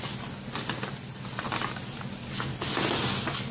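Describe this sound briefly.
Paper being folded into a paper airplane by hand: faint rustling and small crinkles.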